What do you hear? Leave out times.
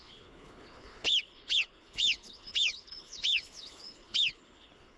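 Alpine marmot alarm whistles.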